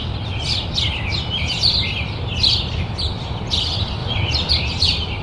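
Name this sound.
bird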